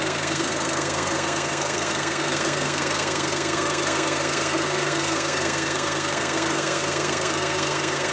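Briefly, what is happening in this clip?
Film projector running: a steady mechanical whir and clatter.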